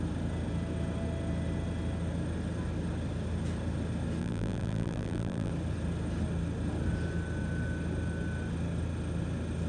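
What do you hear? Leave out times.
Steady hum inside a Toronto streetcar's passenger cabin.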